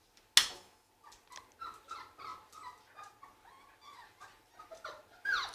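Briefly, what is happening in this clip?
Puppies whimpering and yelping in a rapid run of short, high, falling cries, with a few knocks before the cries begin.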